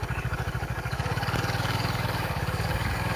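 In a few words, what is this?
vehicle engine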